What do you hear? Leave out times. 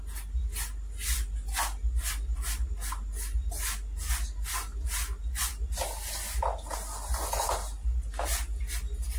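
Wooden spoon stirring a dry mix of flour and grated coconut in a metal bowl.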